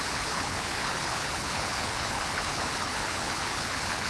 Saint-Germain-l'Auxerrois, Paris, France - Fontaine des Fleuves
Fontaine des Fleuves, place de la Concorde, 75001 Paris
Jacques Hittorff, 1840
26 November 2015, 20:00